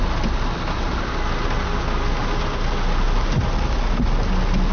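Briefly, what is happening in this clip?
Car driving in heavy rain: a steady wash of rain and wet-tyre noise over a low road rumble, with a few soft knocks.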